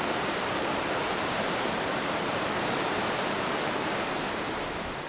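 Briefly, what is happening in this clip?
Steady, loud rush of Class 3 whitewater rapids on a river.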